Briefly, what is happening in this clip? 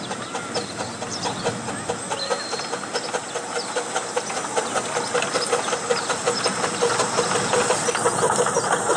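Miniature 4-6-2 steam locomotive No. 12 "Pioneer" working a passenger train away from the station, its exhaust beats chuffing in a quick rhythm along with the clatter of the carriages on the rails. The sound grows steadily louder as the train draws near.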